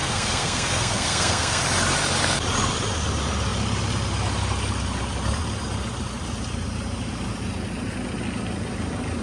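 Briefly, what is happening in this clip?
A longtail boat's engine running steadily under way: a low, even drone under a loud rushing noise.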